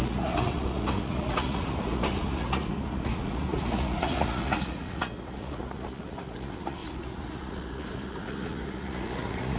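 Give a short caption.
Freight cars rolling past: steel wheels clicking over rail joints over a steady rumble.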